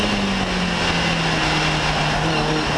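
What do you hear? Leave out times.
Fun Cup race car engine heard from inside the cockpit, held at high revs for long stretches.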